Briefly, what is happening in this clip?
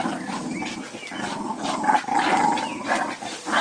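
Staffordshire bull terriers growling in play as they bite, tug and hang from a rubber tyre swing. The growls come in several long stretches, with short knocks and scuffs in between.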